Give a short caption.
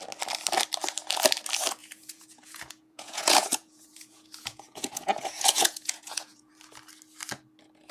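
2020 Panini Illusions football card packs' wrappers crinkling as they are lifted out of the box and stacked, in several bursts of rustling with short pauses between.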